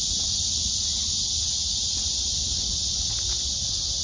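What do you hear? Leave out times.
A dense insect chorus.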